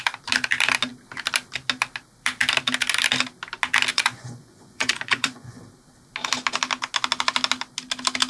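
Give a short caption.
Typing on a stock Glorious GMMK 2 65% mechanical keyboard with factory-lubed Glorious Fox linear switches: fast runs of keystrokes broken by short pauses.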